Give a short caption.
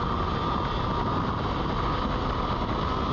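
Yamaha MT-09's three-cylinder CP3 engine with an Akrapovič exhaust, accelerating hard through the gears: the pitch climbs and drops sharply at each upshift several times.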